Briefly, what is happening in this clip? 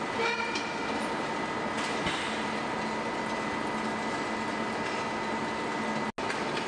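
Machinery of an automated LPG cylinder welding line running: a steady factory hum with a few fixed whining tones and a handful of short bursts of noise.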